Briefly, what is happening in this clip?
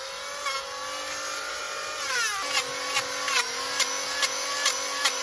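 Handheld electric grinder working a hoof, its motor running with a steady whine. The pitch sags as it bites.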